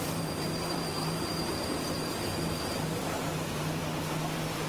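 Studio tour tram running, a steady mechanical hum and rumble with a thin high whine that fades out about three seconds in.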